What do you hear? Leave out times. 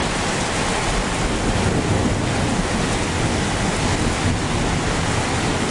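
Heavy rain falling in a steady downpour during a thunderstorm, a loud, even hiss with no distinct thunderclap.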